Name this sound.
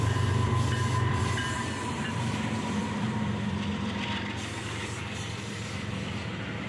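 freight train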